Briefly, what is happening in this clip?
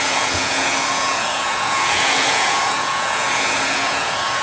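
Handheld hair dryer running steadily, blowing air over a freshly wiped, damp chalkboard to dry it, with a thin steady whine.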